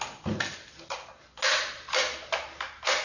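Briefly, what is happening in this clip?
Handling noise: irregular knocks, clicks and rustles as a cordless chainsaw and cardboard boxes are moved about and set down on a wooden workbench, with a handful of louder thuds.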